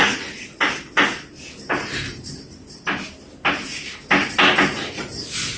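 Chalk writing on a blackboard: an irregular run of short taps and scratches, one for each stroke of the chalk.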